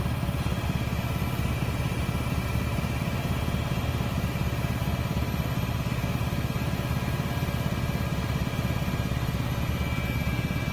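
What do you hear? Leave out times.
Steady engine drone heard inside an aircraft cabin, with several steady whining tones over a deep rumble.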